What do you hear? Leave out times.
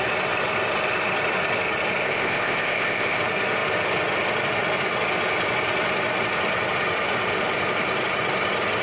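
Union BFT125/5 horizontal boring machine running while its headstock traverses down the column under power.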